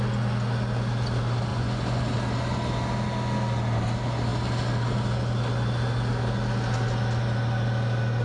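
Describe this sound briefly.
Komatsu bulldozer's diesel engine running loud and steady at a constant speed.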